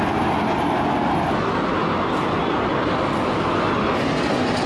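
Steady rumble of vehicle noise: an even, continuous din with no distinct events.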